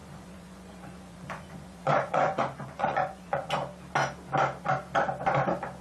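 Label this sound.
garbage disposal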